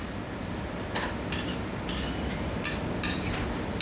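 Dishes and metal utensils clinking: short, sharp strikes with a bright ring, a few a second at uneven intervals, starting about a second in over a low steady background.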